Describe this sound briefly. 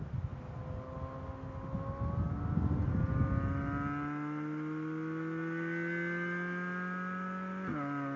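2023 Chevrolet Corvette Z06's naturally aspirated 5.5-litre DOHC V8 pulling up through a gear, its pitch climbing steadily.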